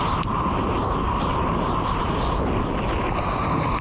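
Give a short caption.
Rushing water and wind noise picked up by a waterproofed action camera riding a surfboard through breaking whitewater.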